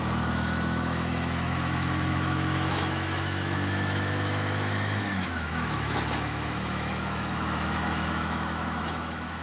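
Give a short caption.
Vehicle engine running, heard from inside the cabin, its pitch climbing and dropping back several times as it shifts through the gears.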